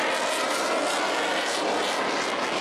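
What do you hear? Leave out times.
KAI T-50i Golden Eagle jet trainer's single turbofan engine, a loud, steady rushing noise as the jet flies past low overhead.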